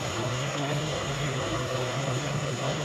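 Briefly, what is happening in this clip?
Okuma metal lathe running and turning a steel bar with a carbide tool: a steady machine hum with a couple of held tones.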